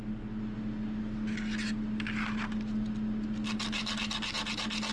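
A short piece of bamboo fondue stick rubbed back and forth on sandpaper. There are a couple of brief scrapes, then a fast run of short sanding strokes for the last second and a half.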